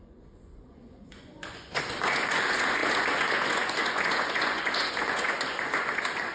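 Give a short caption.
Audience applauding.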